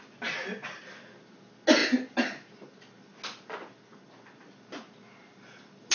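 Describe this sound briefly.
Wooden spoon, held in the teeth, smacking down on a bent-over person's head in the wooden spoon challenge.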